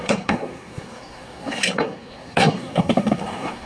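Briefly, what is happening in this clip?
Hand-lever roller pipe bender and copper tubing being worked on a plywood board: metal clicks, clanks and knocks against the wood.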